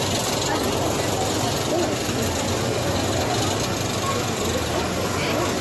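Outdoor amusement-park ambience: indistinct voices of people nearby over a steady low hum and hiss, while a drop-tower ride's gondola climbs.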